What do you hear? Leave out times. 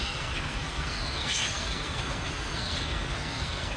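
Steady rain falling, with small birds calling over it: many short chirps, each sliding down in pitch, repeating throughout. Three louder sharp clicks stand out, spread through the stretch.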